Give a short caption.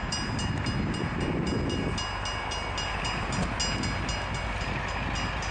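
ALCO RS-32 diesel locomotive with its V12 ALCO 251 engine running as it hauls a freight train past, with regular clicking from the wheels over the rails.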